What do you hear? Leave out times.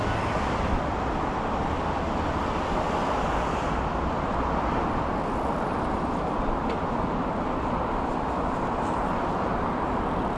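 Steady road traffic on a wide multi-lane city avenue: a continuous rush of tyres and engines from passing cars and vans.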